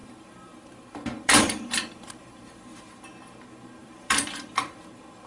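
Sharp plastic clicks and knocks from an Intel stock CPU cooler's push-pin fasteners being released and the cooler handled, the loudest cluster about one and a half seconds in and two more near four and a half seconds in.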